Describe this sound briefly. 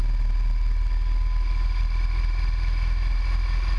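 Motorcycle engine running steadily at road speed under a heavy low rumble.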